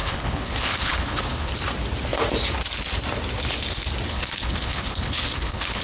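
Tissue paper rustling and crinkling in irregular bursts as a wrapped gift is unwrapped by hand, with a sharper tick about two seconds in.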